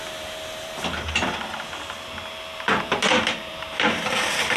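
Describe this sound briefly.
Baking tray being slid into an oven: a series of knocks and scrapes of the tray against the oven rack.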